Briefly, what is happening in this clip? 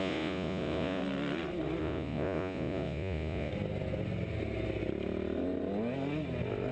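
Honda motocross bike's engine, heard up close from the bike, revving hard with its pitch rising and falling over and over as the throttle is worked through the track's turns and jumps.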